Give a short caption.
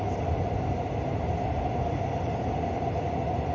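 Subway train running at steady speed through a tunnel, heard from inside the car: a constant rumble of wheels on the rails with a steady whine held at one pitch.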